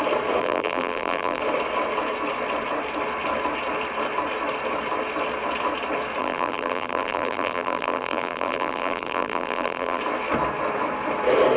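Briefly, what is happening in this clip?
Small, low-powered metal lathe running under power, its motor and gear train whirring steadily while it single-point cuts a thread.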